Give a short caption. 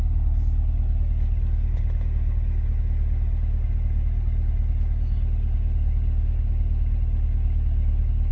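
Chevrolet C8 Corvette's 6.2-litre V8 idling through its factory performance exhaust, heard from inside the cabin.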